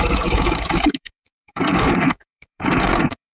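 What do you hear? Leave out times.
Domestic sewing machine stitching in short runs, stopping and starting several times.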